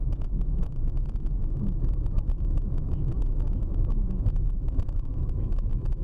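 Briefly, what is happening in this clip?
Steady low rumble of a car driving, engine and road noise, with no impact heard.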